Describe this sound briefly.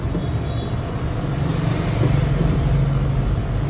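Steady low background rumble.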